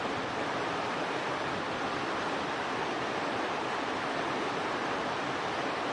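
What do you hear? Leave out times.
Steady rushing noise of running water, with no single sound standing out.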